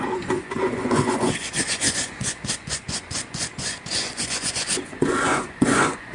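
Small wire brush scrubbing back and forth over a rusty steel screwdriver shaft and its grimy plastic handle, scraping off rust and dirt in repeated strokes, which come about two a second near the end.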